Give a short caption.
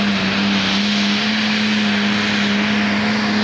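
Pro Stock pulling tractor's turbocharged diesel engine under full load on a pull.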